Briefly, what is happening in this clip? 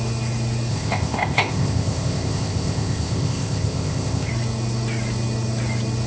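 Crystal microdermabrasion machine's pump running with a steady low hum while the wand is passed over the skin.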